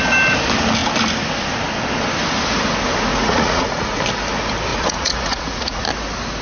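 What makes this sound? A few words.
train horn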